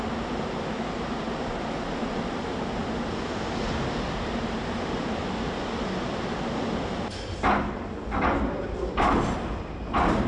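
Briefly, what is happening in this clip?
A steady rushing noise.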